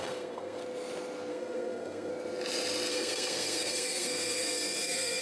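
An electric pottery wheel hums steadily at one pitch while a small wooden stick trims excess clay from the base of a spinning stoneware bowl. The clay is gritty and heavily grogged. About halfway through, the trimming becomes a loud, hissing scrape that stops abruptly near the end.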